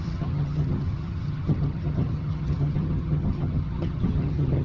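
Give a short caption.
Moscow Central Circle electric train (Siemens Lastochka) running at speed, heard from inside the carriage as a steady low rumble.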